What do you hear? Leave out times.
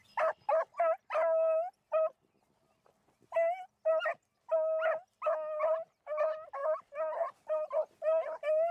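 Beagles baying in quick runs of short bays, some drawn out longer.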